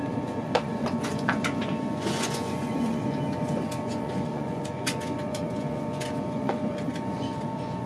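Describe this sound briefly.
Interior running noise of an InterCity 225 passenger coach at speed: a steady rumble of wheels on rail with a constant whine, and irregular clicks and knocks from the track.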